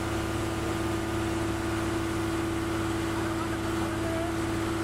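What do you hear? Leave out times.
Crane engine running steadily while the crane holds and swings a steel bridge girder on its hook.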